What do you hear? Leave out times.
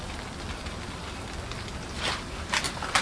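Blackstone propane griddle hissing steadily as bread and cheese sizzle on its hot top.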